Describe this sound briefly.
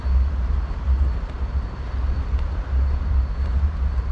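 Steady low wind rumble on an uncovered action-camera microphone while riding a bicycle.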